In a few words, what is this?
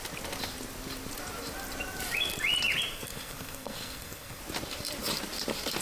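insects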